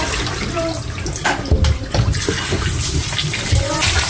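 Kitchen tap water running into a steel bowl of small potatoes as they are scrubbed by hand, with a few dull knocks around the middle and one near the end.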